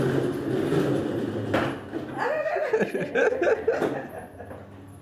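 Plastic wheels of a child's ride-on toy truck rumbling over a tiled floor. About one and a half seconds in, young children's voices and giggles take over, with a few sharp plastic knocks.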